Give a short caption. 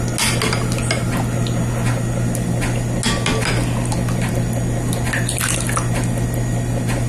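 Utensils clinking and scraping against a cooking pot as a thin tomato curry is stirred. There are scattered sharp clinks.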